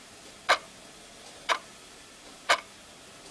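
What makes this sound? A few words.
clock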